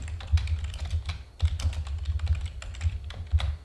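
Fast typing on a computer keyboard: a quick, uneven run of key clicks over a dull low thump, stopping shortly before the end.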